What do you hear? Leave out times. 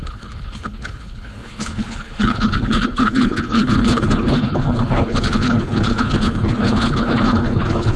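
Mountain bike riding fast down a dirt trail: tyre and trail noise with frequent rattles and clacks over bumps.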